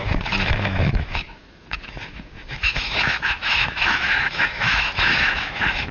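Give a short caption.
Handling noise close to the microphone.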